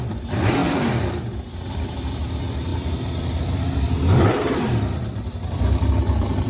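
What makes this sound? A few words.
boat engine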